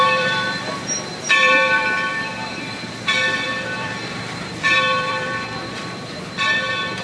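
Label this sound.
locomotive bell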